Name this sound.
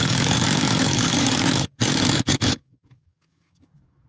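power tools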